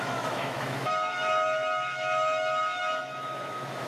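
A gym's electric game horn sounding one steady, flat blast of about two seconds, starting suddenly about a second in, over crowd chatter in the hall.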